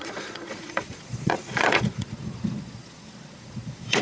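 Handling sounds from the wooden frame of a folding kayak being taken apart: a short scrape about two seconds in, then a single sharp click near the end as a clip on the plywood panel is pressed.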